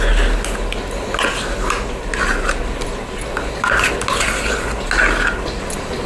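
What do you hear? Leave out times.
A spoon scooping creamy yogurt into a glass bowl of cream cheese: soft scraping with a few light, irregular clicks.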